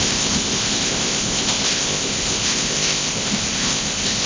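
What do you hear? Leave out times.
Waterfall rushing steadily as it plunges into a pool.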